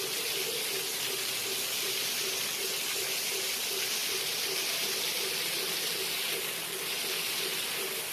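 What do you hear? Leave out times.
Heavy rain falling and streaming off the tiled eaves of a temple roof, a steady loud hiss, with a rapid, evenly pulsing hum underneath.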